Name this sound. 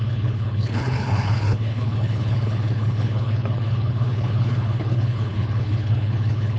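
truck engine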